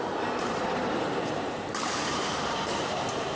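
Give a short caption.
Badminton racket striking a shuttlecock.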